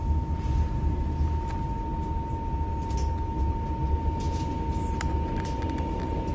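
Passenger train interior as the train moves slowly: a steady low rumble with a thin steady hum above it and a few light clicks and knocks.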